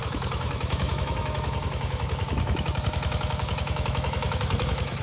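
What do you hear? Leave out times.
The single-cylinder diesel engine of a Kubota two-wheel walking tractor chugging steadily under load as it pulls a plow through dry soil. It runs with a rapid, even firing beat, and a wavering tone rises and falls above it.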